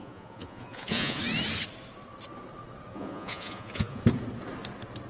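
Hand-tool work on the metal air-spring cylinder of a cordless framing nailer: a hex key loosening the cap bolts, with light metal clicks and clinks and two short scraping rasps, about a second in and again about three and a half seconds in.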